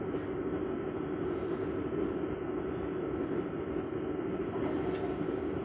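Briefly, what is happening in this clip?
Steady rumbling noise with a held low hum and a fainter higher tone, unbroken throughout.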